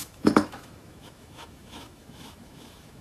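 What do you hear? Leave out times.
Mechanical pencil scratching short strokes on drawing paper, with small taps.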